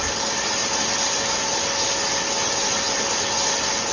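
Aillio Bullet drum coffee roaster running steadily: a constant fan hiss with a faint steady hum, and coffee beans rustling as they tumble in the rotating drum, late in the roast after first crack.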